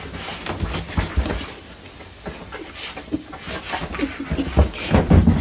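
A lurcher scrabbling and nosing at a duvet on a bed: irregular rustling of bedding and soft thumps of its feet on the mattress, heaviest about four and a half seconds in.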